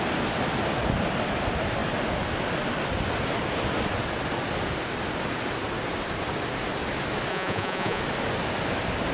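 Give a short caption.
Steady rush of a waterfall, water pouring down a rock face and splashing over boulders.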